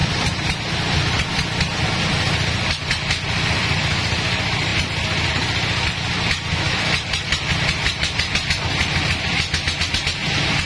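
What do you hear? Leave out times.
Band sawmill running.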